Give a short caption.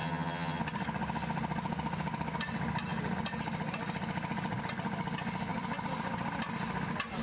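A steady, finely pulsing mechanical drone runs throughout, over which a metal spatula scrapes and knocks against a large iron pan while egg mixture is stirred and fried.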